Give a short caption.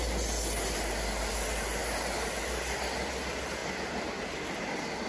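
V/Line N-class diesel-electric locomotive hauling a carriage set past at close range, a loud engine rumble with wheels on rail.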